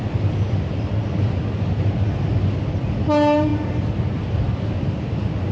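Steady low rumble with one short, loud horn blast about three seconds in.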